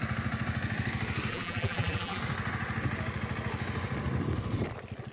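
Single-cylinder diesel engine of a power tiller (Dolphin 20) running under load in a wet paddy field, with a steady, rapid beat. The engine sound drops away about four and a half seconds in.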